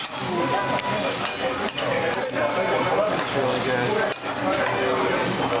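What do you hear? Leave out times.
Hiroshima-style okonomiyaki frying on a flat iron griddle with a steady sizzle. Metal spatulas scrape, tap and clink against the griddle again and again as the cook shapes and flips the pancakes.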